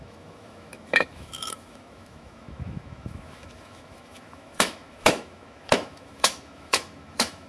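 Batoning: a wooden block knocks on the spine of a stainless steel full-tang bushcraft knife, driving the blade down through a stick of split wood. One knock comes about a second in, then from the middle a run of about nine sharp strikes, roughly two a second, coming quicker near the end.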